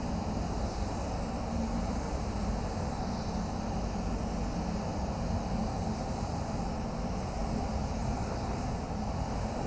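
Compressed-air spray gun hissing steadily as it lays down a coat of automotive clear coat, with a steady low hum underneath.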